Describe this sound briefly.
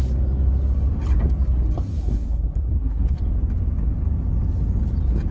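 Steady low rumble of a car's engine and tyres on tarmac, heard from inside the moving car.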